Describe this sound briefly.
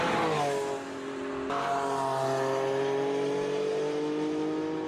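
Porsche 911 Sport Classic's 3.8-litre flat-six accelerating, its pitch rising and growing louder.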